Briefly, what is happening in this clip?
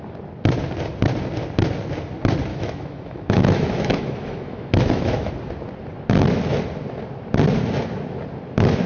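Daytime display fireworks.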